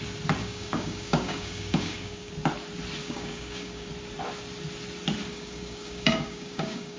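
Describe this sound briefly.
Pork and red pepper stir-frying in a skillet: a steady sizzle with irregular clacks and scrapes as a plastic slotted spatula tosses the food against the pan.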